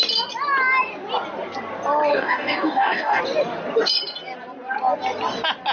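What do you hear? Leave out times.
Plastic ring-toss rings striking and clinking against rows of glass bottles: several sharp clinks.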